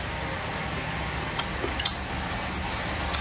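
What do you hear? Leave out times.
Chopsticks clicking against a bowl a handful of times, single sharp ticks scattered through, over a steady hiss and low hum.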